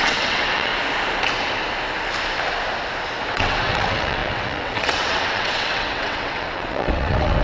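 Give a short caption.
Ice hockey skate blades scraping and carving the ice close up, with sharp clacks of sticks and puck scattered throughout.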